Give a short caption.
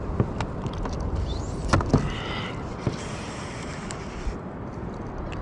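Wind rumbling on the microphone, with a few sharp knocks of rod and gear against a fishing kayak as a hooked shark is played on a spinning rod.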